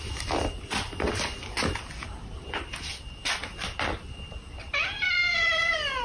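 A domestic cat gives one long meow about four and a half seconds in. It rises slightly, then glides down at the end: a begging call asking its owner for food. Before it come a series of light steps and clicks on a wooden floor.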